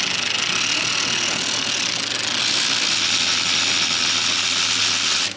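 Power ratchet running continuously as it spins a worn 100,000-mile spark plug out of its deep plug tube, stopping abruptly near the end once the plug is out.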